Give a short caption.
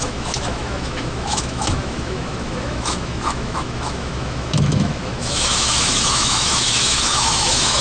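A metal fish scaler scraping the scales off a yellow mullet on a wooden chopping block in quick repeated strokes.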